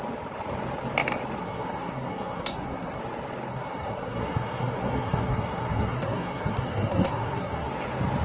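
Steady background hum, like a running fan, with several short sharp clicks from scissors being handled and snipped over a PVC pipe ring.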